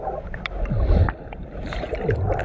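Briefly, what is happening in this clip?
Muffled water sloshing and gurgling around someone wading through a river.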